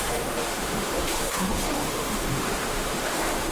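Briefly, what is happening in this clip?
Shallow mountain stream flowing over stones in a narrow rock gorge, with splashes from feet wading through the water.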